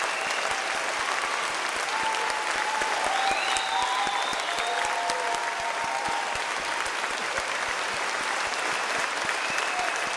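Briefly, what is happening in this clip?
A large audience applauding in a long ovation, the clapping steady throughout, with voices rising above it now and then.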